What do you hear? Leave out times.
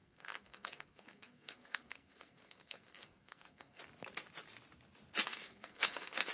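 Origami paper rustling and crinkling in irregular bursts as it is folded and creased by hand.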